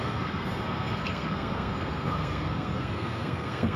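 Steady construction-site machinery noise with a faint steady whine running through it, and a short knock near the end.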